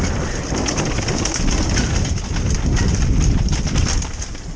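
Helmet-camera sound of a Giant Glory downhill mountain bike descending a dirt trail: wind buffeting the microphone, tyres on dirt, and the bike rattling with frequent clicks and knocks over the bumps.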